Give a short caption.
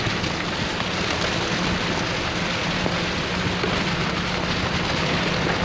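Car driving in the rain.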